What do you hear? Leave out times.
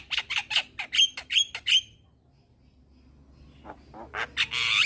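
A young male Javan myna sings in rapid runs of sharp clicking and chattering notes mixed with harsh squawks and short whistled phrases.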